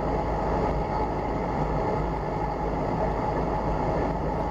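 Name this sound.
background noise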